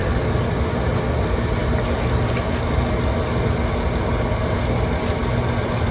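Steady low background hum of room noise, with faint light ticks now and then.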